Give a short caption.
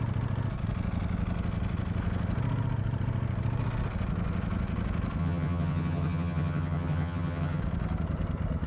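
Ducati Panigale V4S's V4 engine running steadily at low revs, without revving.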